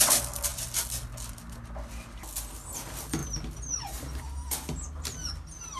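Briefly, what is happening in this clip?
Dutch Shepherd puppy's claws scrabbling on a steep, rope-hung board, with knocks as the board swings and the puppy jumps on and off. There are a few short puppy whines.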